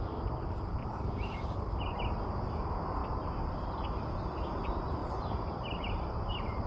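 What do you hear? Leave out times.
Outdoor ambience: a steady, high insect drone and short bird chirps scattered throughout, over a steady low rush of noise.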